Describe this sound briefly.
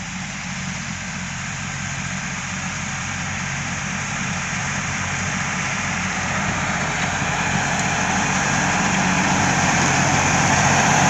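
John Deere tractor pulling a disc harrow through the soil.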